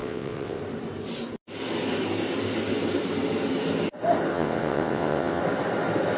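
A machine running with a steady hum, broken by two abrupt cuts, one under one and a half seconds in and one about three and a half seconds in. After the second cut it is an electric household flour mill (chakki) grinding grain.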